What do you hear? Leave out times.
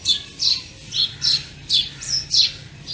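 Birds chirping without a break.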